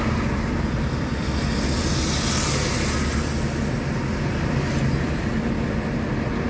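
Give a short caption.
Steady engine and road noise of a moving road vehicle, running at cruising speed along a highway. It has a low hum and a few brief swells of higher hiss.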